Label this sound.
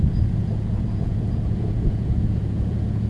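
ATV engine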